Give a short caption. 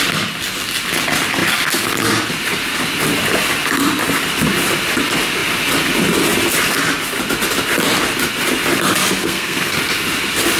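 Packing tape being picked at and ripped off a cardboard shipping box, with irregular tearing, crackling and rustling of cardboard.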